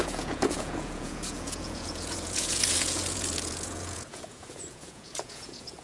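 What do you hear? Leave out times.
Neoprene wetsuit being handled: rustling with small knocks and clicks.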